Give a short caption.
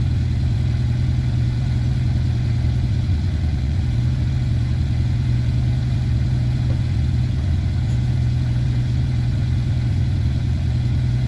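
Alfa Romeo 75 exhaust at the tailpipe: the engine idles steadily.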